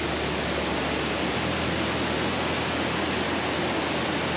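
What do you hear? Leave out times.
Steady rushing of a fast mountain stream's rapids, whitewater pouring over and around boulders, with two momentary dropouts where shots are joined.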